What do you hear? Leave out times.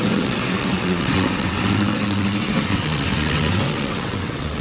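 Engines of historic racing cars, among them Jaguar D-types with their straight-six engines, running at low speed as the cars roll past in turn, blipped and revved now and then.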